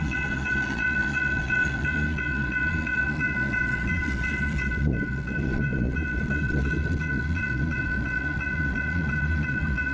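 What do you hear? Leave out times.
Loaded tank cars of a freight train rolling past at a grade crossing, the wheels rumbling and clacking on the rail joints. Over it a crossing warning bell rings steadily at a high pitch.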